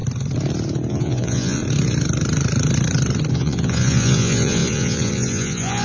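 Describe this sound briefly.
Dirt bike engine running and revving as the bike rides a dirt trail.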